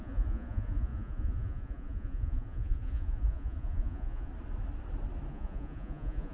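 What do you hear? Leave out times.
Steady low rumble of street traffic.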